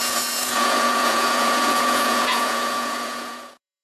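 AC TIG welding arc on aluminum, powered by a PrimeWeld TIG 325X: a steady buzzing hum with a hiss over it. It grows louder just under a second in and cuts off suddenly near the end.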